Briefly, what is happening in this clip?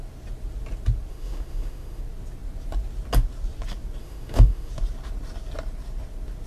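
Glossy baseball cards being flipped through and slid off a stack by hand: scattered light clicks and rustles.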